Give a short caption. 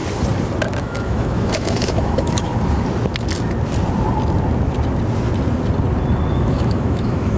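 A steady low rumble throughout, with frequent clicks and scrapes as the switch machine's electric motor is handled and shifted in its metal housing.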